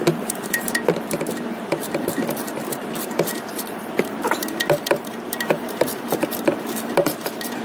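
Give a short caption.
Ratchet wrench and socket tightening transmission oil pan bolts: irregular sharp metallic clicks and clinks, some in quick clusters.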